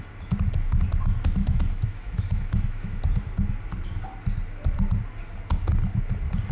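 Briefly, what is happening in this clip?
Typing on a computer keyboard.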